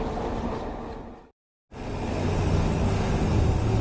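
Wind rush and tyre rumble from a gravel bike being ridden, which fades out to a brief dead silence about a second in, then comes back louder with a deeper rumble.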